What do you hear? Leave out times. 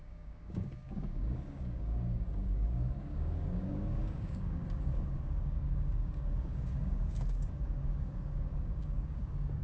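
Car engine and tyre rumble heard from inside the cabin.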